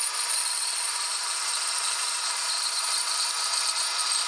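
Band saw blade cutting steadily through a wooden board during a resaw cut.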